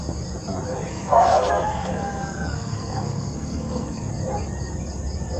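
A rooster crows once, about a second in, over a steady high chirring of insects.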